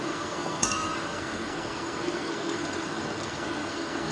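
A sharp metallic clink about a second in, then water poured from a cup into a stainless steel pot of mushroom soup.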